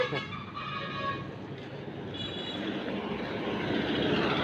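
A vehicle horn sounds for about a second at the start. Then a heavy log truck approaches on the highway, and its engine and tyre noise builds steadily toward the end.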